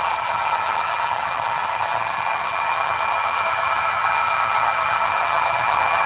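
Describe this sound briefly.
HO scale model diesel locomotives running toward the microphone, giving a steady mechanical whine over a rushing sound that slowly grows louder as they near.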